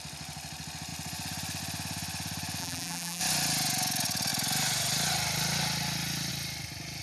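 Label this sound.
motorcycle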